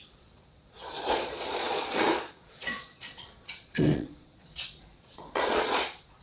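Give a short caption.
Mul-naengmyeon (cold broth noodles) being slurped off chopsticks, several separate noisy slurps.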